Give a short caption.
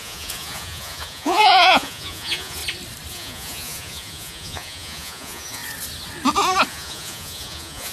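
Goats bleating.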